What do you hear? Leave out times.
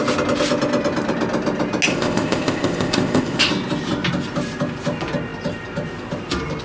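Clothes washing machine running after its drive belt was refitted: a fast, even mechanical knocking that fades steadily, with a few sharp clicks.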